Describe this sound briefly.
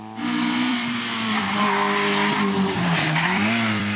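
Rally cars at full effort: first a car's engine note falls steadily as it slows for a bend.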